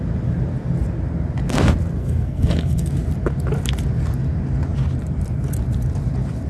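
Steady low outdoor rumble with scattered light clicks and crackles; the loudest is a short rustle about one and a half seconds in.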